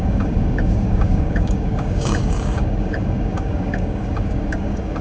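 Car turn-signal indicator ticking steadily, about two and a half ticks a second, over the low rumble inside the car's cabin, with a brief rustle about two seconds in.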